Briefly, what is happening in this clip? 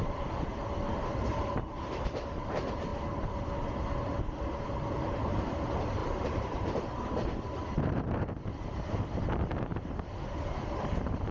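Train running along the track, heard from on board: a steady rumble of wheels on rails with repeated clicks over rail joints.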